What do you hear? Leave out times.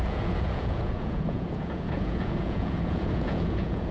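A 4x4 vehicle driving along a rough dirt trail: a steady low rumble of engine, tyres and body, with a few light knocks and wind on the microphone.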